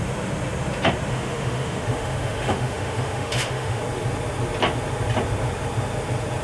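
Steady low hum of a stopped electric tram's onboard equipment, broken by several short, sharp clicks.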